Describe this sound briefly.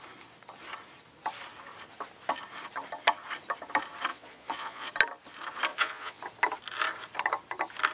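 A T-handle hand auger boring into a log.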